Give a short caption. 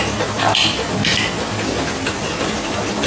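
A person chewing sushi close to the microphone.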